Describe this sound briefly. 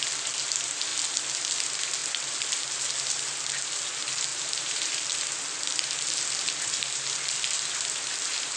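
Steady rain falling on a wet, puddled concrete yard: an even hiss of rain with many fine pattering drops.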